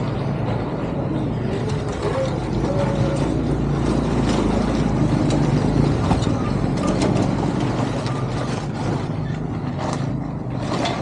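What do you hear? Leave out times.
A steady low rumble.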